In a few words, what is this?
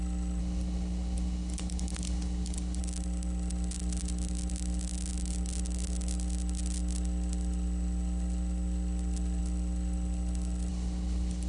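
mains hum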